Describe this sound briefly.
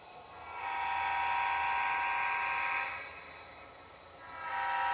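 Sound-equipped model Rock Island diesel locomotive blowing its horn in the grade-crossing signal: long, long, short, long.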